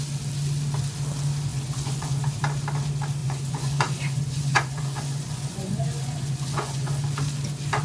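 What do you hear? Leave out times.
Noodles frying in a pan over a gas flame, stirred and tossed with long cooking chopsticks: a steady sizzle broken by many short clicks and scrapes of chopsticks against the pan, over a steady low hum.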